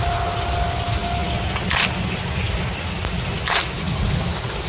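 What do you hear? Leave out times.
Camera shutter clicks.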